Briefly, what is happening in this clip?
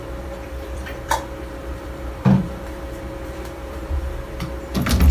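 Household handling knocks.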